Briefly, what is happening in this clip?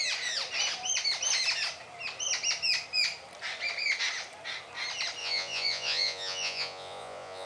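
Songbirds chirping.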